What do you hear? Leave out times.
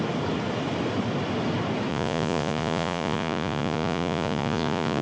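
Steady, loud rushing of a large waterfall plunging into a churning river, a continuous even roar of falling water.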